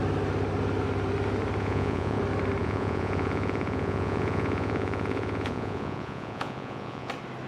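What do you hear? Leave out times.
Suzuki Let's 5 scooter's 49cc fuel-injected single-cylinder four-stroke idling steadily.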